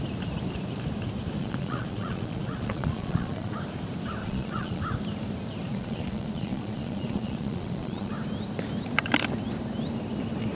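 Birds calling repeatedly over a faint steady low hum, some in short chirps and some in rising notes. About nine seconds in there is a brief knock.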